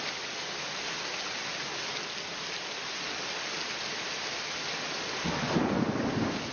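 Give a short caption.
Heavy rain pouring steadily onto trees, grass and pavement in a subtropical downpour, with several low rumbles rising out of it.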